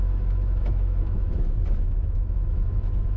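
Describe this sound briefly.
Classic Hymer motorhome driving slowly, heard from inside the cab: a steady low engine and road rumble.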